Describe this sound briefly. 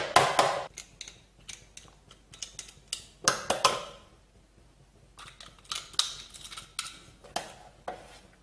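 Meat being picked out of a piece of crab claw shell: scattered small clicks, taps and scrapes of shell.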